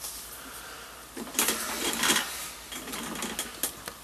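Orange rubber anti-vibration dampener being worked into the aluminium gimbal plate's mounting hole. Two short spells of faint scraping and rattling handling noise come about one and a half seconds in and again near the end.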